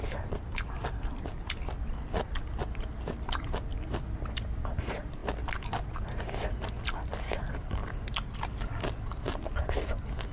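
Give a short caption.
A person eating at close range: irregular crisp crunches and mouth sounds of chewing fresh raw vegetables and spicy seafood salad.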